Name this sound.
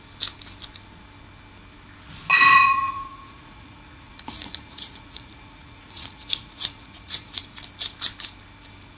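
glass plate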